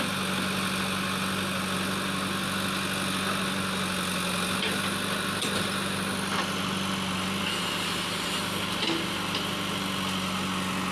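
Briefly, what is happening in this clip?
JCB backhoe loader's diesel engine running steadily while the backhoe digs soil and loads it into a tractor trolley.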